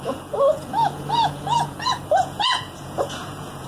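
German Shepherd puppy crying in a quick run of short, high, rising-and-falling whimpers, about three a second, stopping about three seconds in: a puppy howling for attention.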